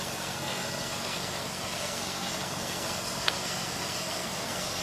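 Steady low hum of background room tone, with one faint click about three and a half seconds in.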